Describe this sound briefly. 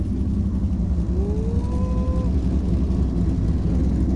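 Supercharged engine of a Chevy II Nova drag car idling loudly with a lumpy, fast-pulsing rumble.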